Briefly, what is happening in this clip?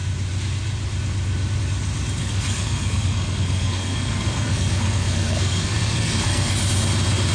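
Diesel locomotive of a double-stack container train passing close by, its engine running with a steady deep drone that is loudest as the lead unit approaches.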